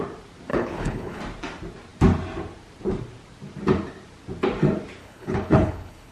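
Cordless impact driver in short, irregular bursts, with knocks of tool and wood, as a long screw is driven at a steep angle into a plywood shelf joint.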